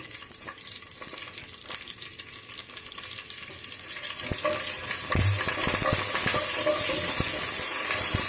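A tempering of mustard seeds, cumin, dried red chillies and curry leaves sizzling and crackling in hot oil in a nonstick pan while a spatula stirs it. The sizzle grows louder about halfway through, with one sharp knock a little later.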